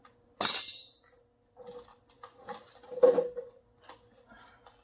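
Hand tools working the cotter pin at a trailer wheel hub's castle nut: a sharp metallic clink with a brief ring about half a second in, then a run of small clicks and taps, the loudest about three seconds in.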